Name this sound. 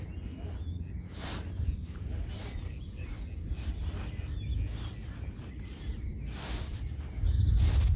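fishing reel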